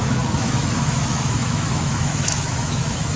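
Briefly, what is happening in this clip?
Steady low rumble with a fainter hiss above it, unchanging throughout.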